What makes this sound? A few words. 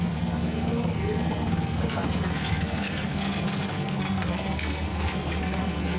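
fire pump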